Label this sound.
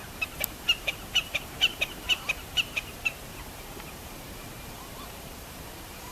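snipe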